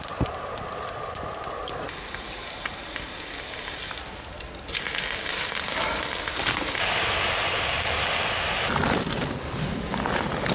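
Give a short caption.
Small wood fire crackling with scattered sharp pops in a Bush Box folding wood-burning stove.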